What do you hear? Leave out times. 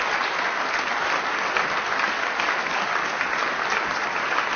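Audience applause: a theatre audience clapping steadily after a speech, a dense patter of many hands that holds at an even level.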